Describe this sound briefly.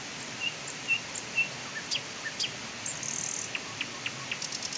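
Birds calling with many short, sharp chirps and several high, buzzy trills, over a steady outdoor hiss.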